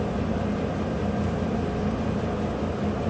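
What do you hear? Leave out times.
2015 GMC Sierra's 5.3 L V8 idling, a steady low rumble.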